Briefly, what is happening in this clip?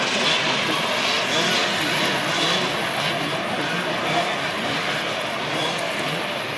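A crowd of off-road dirt-bike engines running together on a start line, with throttles blipped and overlapping.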